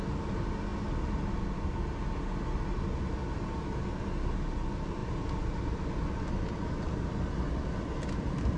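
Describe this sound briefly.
Truck's diesel engine running at low speed, a steady low rumble heard from inside the cab.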